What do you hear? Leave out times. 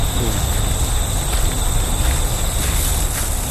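Insects trilling steadily in the night, a continuous high chirring, over a low rumble on the microphone.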